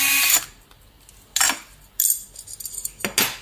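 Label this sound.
electric screwdriver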